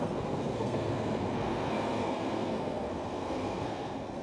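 Double-deck passenger coaches of the KTT through train rushing past at speed: a loud, steady rush of wheel-on-rail noise that eases slightly toward the end.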